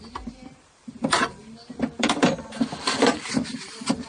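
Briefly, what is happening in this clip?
Scattered light clicks, taps and rustles of hands handling the ignition leads and fittings of an oil burner that is switched off.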